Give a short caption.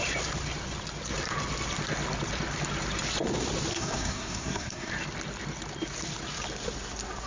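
A flock of house crows cawing now and then while feeding, with wing flaps.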